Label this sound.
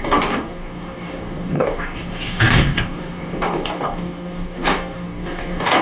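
washer knobs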